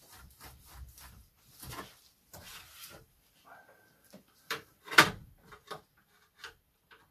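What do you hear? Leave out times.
Hands working inside the open frame of an Aprilaire 700 whole-house humidifier: scattered clicks, knocks and rustling of parts being handled, with one sharp knock.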